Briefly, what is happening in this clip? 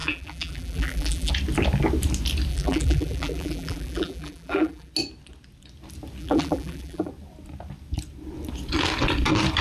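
Close-miked mouth chewing of soft food, a run of small wet clicks with short pauses.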